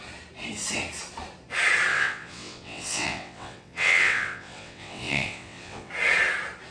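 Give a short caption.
A man breathing hard from exertion during a set of reverse lunges.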